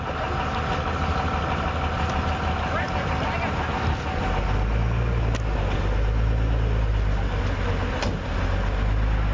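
Lifted Jeep Wrangler's engine running at a steady idle, its exhaust rumble growing deeper and louder about four seconds in, with a couple of light clicks.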